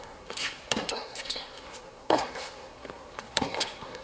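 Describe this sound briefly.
Tennis rally on a hard court: the ball is struck back and forth.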